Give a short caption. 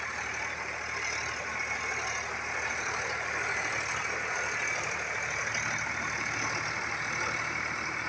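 Sonalika DI 745 tractor's diesel engine running hard and steadily under load while its rear tyres spin and dig into dry sand.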